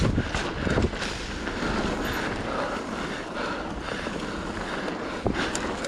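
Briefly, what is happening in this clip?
Mountain bike rolling fast down a dirt trail: wind rushing over the camera microphone over the hiss of tyres on dirt, broken by a handful of sharp knocks and rattles from the bike as it hits bumps.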